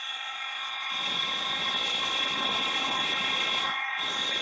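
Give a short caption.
Fire alarm horns, among them a Wheelock MT-24-LSM horn-strobe set to continuous horn, sounding a steady, harsh, buzzing tone.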